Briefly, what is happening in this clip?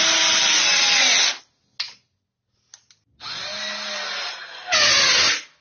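WORX cordless drill-driver running in three bursts, driving pocket-hole screws at an angle into 18 mm melamine board; the first and last bursts are the loudest. A few small clicks come between them.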